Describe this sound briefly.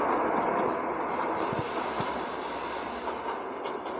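A Great Western Railway diesel passenger train, an HST-type set with power cars and green coaches, passes close by on curved track.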